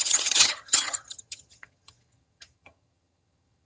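Loose steel hardware clinking and rattling as a broken U-bolt from the antenna's mast mount is handled against the pipe. There is a dense clatter for about a second, then a few scattered clicks.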